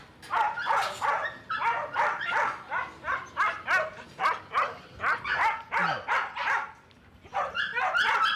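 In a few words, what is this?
dog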